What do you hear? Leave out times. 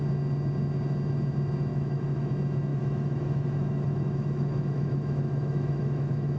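Cabin drone of an MD-82's rear-mounted Pratt & Whitney JT8D turbofans in descent: a steady, loud low hum under several constant whining tones.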